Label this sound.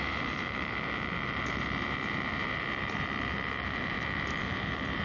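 ambience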